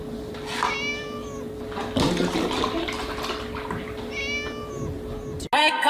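A kitten meows twice, a few seconds apart. In between there is a knock, then milk pours and splashes from a tipped carton into a plastic tub, over a steady low hum.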